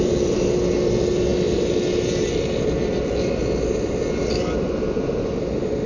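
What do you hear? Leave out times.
A 24-inch Oliver thickness planer running and cutting a gang of narrow boards fed through side by side, with a dust collection system running. The sound is a loud, steady machine noise.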